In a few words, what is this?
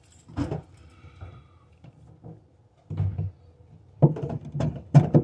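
plumbing parts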